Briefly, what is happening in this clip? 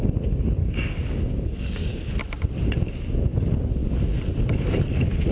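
Wind buffeting a helmet-mounted GoPro's microphone as a skier runs downhill, with the hiss and scrape of ski edges on snow through the turns.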